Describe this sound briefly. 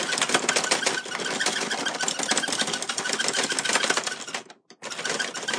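Rapid plastic clattering as the buttons of a Puppy Racers toy game are mashed as fast as possible. Each press drives the gear-rack track that moves the toy pups forward.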